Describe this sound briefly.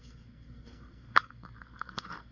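Small scissors snipping the yarn tail of a knitted wool slipper: a few sharp clicks of the blades and handling.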